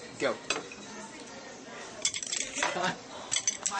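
Wooden chopsticks clacking and scraping against a ceramic plate as they jab at a pea, with one sharp click early on and then a quick run of sharp clicks in the second half.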